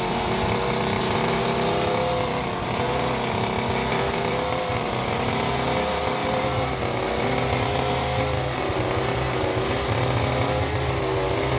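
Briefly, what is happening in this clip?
Backpack brush cutter's small petrol engine running at high speed while it cuts grass.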